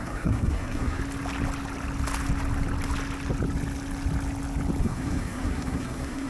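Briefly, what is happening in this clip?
Water rushing out of a just-unplugged underground drain pipe into a muddy ditch.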